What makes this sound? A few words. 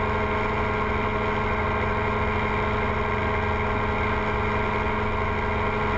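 ultralight aircraft engine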